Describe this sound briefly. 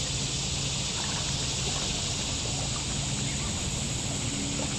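Steady outdoor insect chorus: an even high-pitched drone that holds at the same level, with a low hum beneath it and a few faint short chirps.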